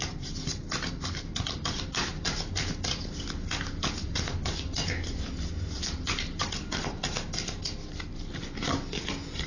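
A deck of tarot cards being shuffled by hand: a quick, uneven run of soft card clicks and slaps, with one louder snap near the end.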